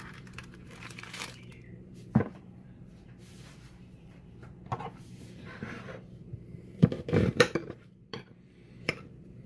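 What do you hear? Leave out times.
A kitchen knife cutting onions on a ceramic plate used as a cutting board: scattered sharp clicks and knocks as the blade strikes the plate.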